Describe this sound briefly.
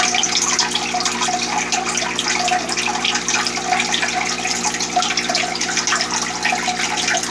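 Aquarium water running steadily through the tank's filter: continuous bubbling and trickling with a low steady hum underneath.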